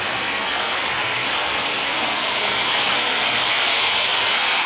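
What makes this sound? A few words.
jet engine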